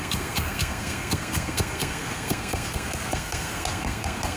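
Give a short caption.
Cleaver chopping rapidly on a cutting board as shiso leaves are finely shredded, a quick run of sharp knocks.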